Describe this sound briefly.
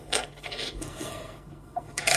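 Handling noises as a small rock is picked up off a hard tabletop: a few short scrapes and rubs.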